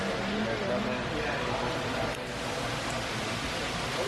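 Indistinct chatter of other people talking, over a steady low rumble.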